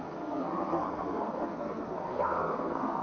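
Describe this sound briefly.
Shallow rocky stream running over stones and small riffles, a steady burbling rush of water. A thin, steady high-pitched hum runs underneath.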